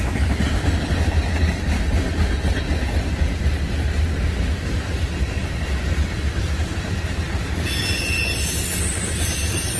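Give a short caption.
Freight train cars rolling past with a steady low rumble and clatter of wheels on rail.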